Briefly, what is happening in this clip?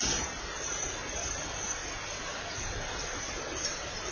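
Sleeved trading cards being handled, shuffled and set down on playmats.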